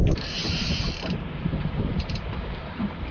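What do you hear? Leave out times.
Spinning reel turning under load and its drag buzzing out in short irregular bursts as a hooked fish pulls line against the bent rod.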